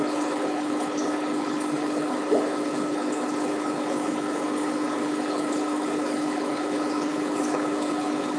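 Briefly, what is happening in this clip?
Aquarium filter and pump running: a steady trickle of water over a constant hum, with a few faint ticks.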